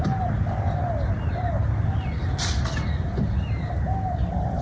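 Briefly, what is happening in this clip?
Birds calling in the garden.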